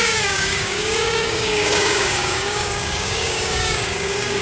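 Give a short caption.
Walkera F210 racing quadcopter's brushless motors and propellers whining in flight, the pitch rising and falling with the throttle.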